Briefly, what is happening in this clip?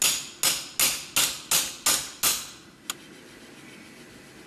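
Small hammer tapping on a knife blade clamped in a bench vise.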